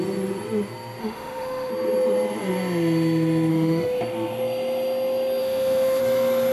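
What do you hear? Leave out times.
2013 Bissell Powerforce Helix upright vacuum cleaner running, its motor giving a steady high whine.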